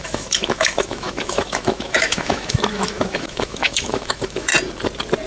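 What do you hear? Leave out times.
A person slurping noodles and chewing, close-miked.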